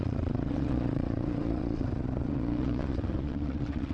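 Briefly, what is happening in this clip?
Yamaha Raptor 700 ATV's single-cylinder engine running steadily and loud while riding off-road.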